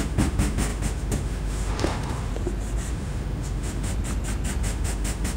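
Felt-tip marker scratching on paper in quick, short strokes as fur lines are drawn, faint, about four to five strokes a second, with a short pause a little past halfway.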